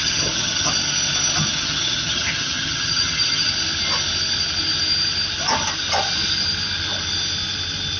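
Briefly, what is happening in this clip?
Sakai R2S road roller engine running steadily as the roller travels over a sand road, with steady high-pitched tones above the engine note.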